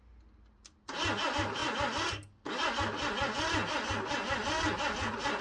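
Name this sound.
engine cranking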